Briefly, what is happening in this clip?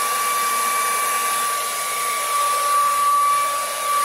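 Handheld blow dryer running steadily: rushing air with a steady high whine from the motor.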